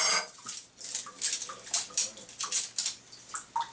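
A short splash of water at the start as a hand reaches into the tub water, then metal forks clinking and scraping against each other many times as they are rubbed dry in a cloth towel.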